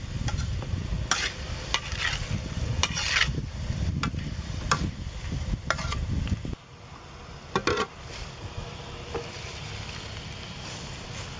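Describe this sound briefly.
A metal spatula scraping and clanking against a steel wok as catfish pieces stir-fry and sizzle in hot oil.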